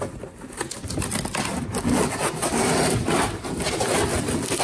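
White packing foam squeaking and scraping against the printer's housing as it is wrestled out, a run of irregular rubs and squeaks that grows louder after about a second.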